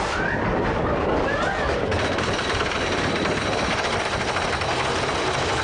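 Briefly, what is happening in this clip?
Big Thunder Mountain Railroad mine-train roller coaster rolling and rattling along its track.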